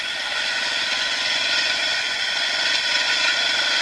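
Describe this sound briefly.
Dirt bike engine running steadily while riding along singletrack, heard thin and steady through the rider's own camera, with little low end.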